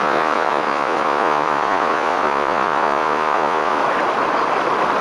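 Water of a small river rushing steadily over rocks in a rapid.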